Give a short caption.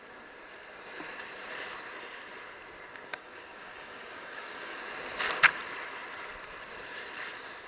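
Rushing, splashing water around a kayak in a whitewater channel, with swells of splash as the paddle strokes.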